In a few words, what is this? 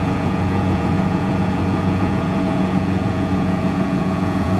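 combine harvester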